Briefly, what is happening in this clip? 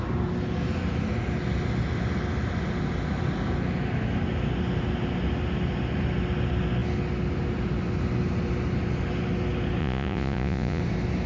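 CSX freight train running past at speed.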